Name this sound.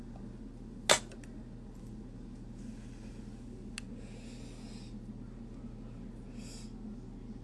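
vape pen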